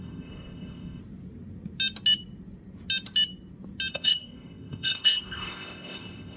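Wall-mounted touch-button control panel beeping as its buttons are pressed: four double beeps, each pair about a second apart.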